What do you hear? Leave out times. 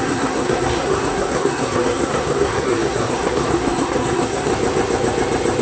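A motor running steadily with a fast, even pulse.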